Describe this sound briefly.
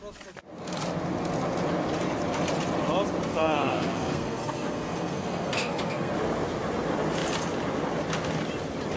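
Ski chairlift machinery running in the loading station.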